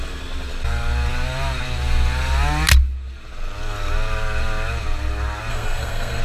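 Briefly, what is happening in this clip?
Small two-stroke scooter engine running on a bumpy trail, its revs rising and falling as the throttle is worked, with wind rumbling on the microphone.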